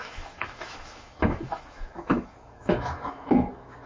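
Four footsteps on wooden porch boards, spaced about half a second to a second apart.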